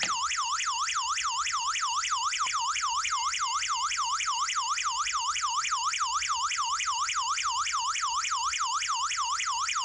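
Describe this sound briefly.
HOMSECUR LD02-4G burglar alarm sounding its siren in a loud, fast, steady warble, set off by the SOS panic button on the remote control.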